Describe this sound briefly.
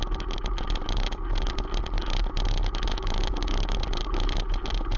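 Steady wind buffeting on a handlebar-mounted camera's microphone, with a strong low rumble, mixed with the crunch and rattle of bicycle tyres rolling over a gravel track.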